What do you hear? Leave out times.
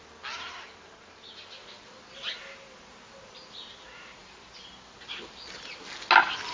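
A metal spoon mixing minced meat and onion filling in an enamel bowl.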